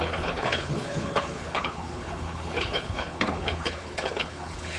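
Soup being ladled in a kitchen: a metal ladle scraping and clinking against a big pot and black serving bowls, with scattered short knocks of bowls being handled, over a steady low hum.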